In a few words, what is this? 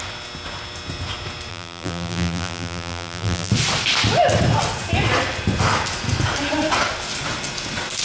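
horse hooves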